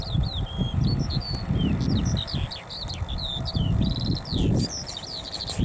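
Eurasian skylark singing in flight: an unbroken, fast stream of varied high chirps, warbles and short trills, over an uneven low rumble.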